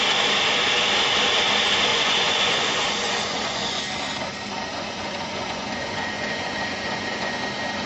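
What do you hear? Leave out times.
CNC milling machine running with flood coolant spraying while an indexable carbide countersink cuts holes in a plate.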